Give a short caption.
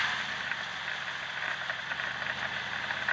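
Road and tyre noise with clicks and rattles from beneath a moving truck, picked up close to the rear axle and driveshaft. It fades steadily as the truck slows to a stop.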